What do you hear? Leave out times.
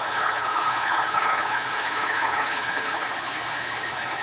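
Model diesel locomotive running past with a steady mechanical hum.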